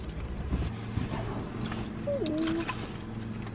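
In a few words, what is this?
car engine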